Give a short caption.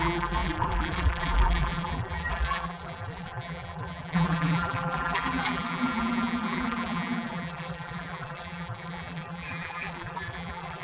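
Heavy diesel earthmoving machinery at work, a bulldozer with dump trucks.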